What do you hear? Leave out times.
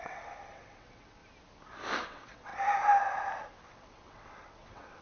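A person breathing.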